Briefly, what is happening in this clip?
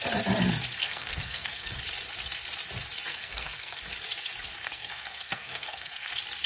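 Food frying in a pan: a steady sizzle with fine crackles and pops throughout. Faint, distant voices come in now and then.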